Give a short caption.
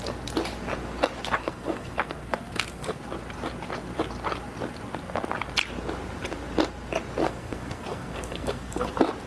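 Close-miked eating of crunchy fried fast food: repeated crisp bites and crunches with chewing, many short crackly crunches in quick irregular succession.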